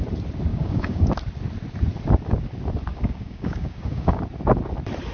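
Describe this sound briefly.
Wind rumbling on the microphone, with sea water washing over rocks.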